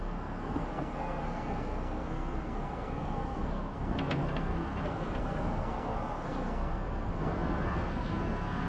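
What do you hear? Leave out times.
Backhoe engine running under hydraulic load, its pitch rising and falling as the boom and bucket are worked to push a tractor tire's bead off the rim. There are a few sharp knocks along the way.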